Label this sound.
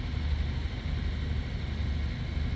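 train engine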